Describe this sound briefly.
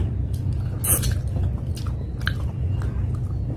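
Close-up eating sounds of katla fish head curry and rice eaten by hand.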